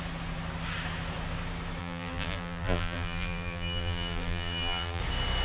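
Articulated truck's diesel engine idling, heard from inside the cab. About halfway through, the truck's reversing alarm starts beeping in a steady rhythm as it goes into reverse.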